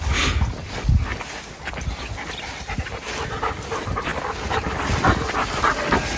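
A dog panting close by, faint and irregular.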